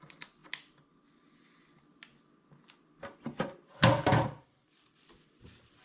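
Plastic housing of a Sunlu FilaDryer S1 filament dryer being handled: a few light clicks, then a louder cluster of knocks and clatter about three and a half seconds in as its clear hinged plastic lid is swung open.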